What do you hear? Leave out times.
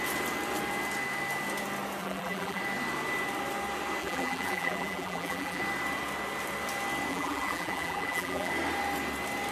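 Sanitaire SC899 commercial upright vacuum running over low-pile carpet: a steady motor whine with scattered crunching clicks as it sucks up salt.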